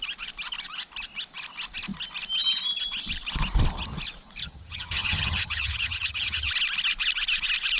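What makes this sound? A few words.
forest ambience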